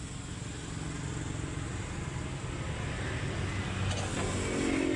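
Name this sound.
road traffic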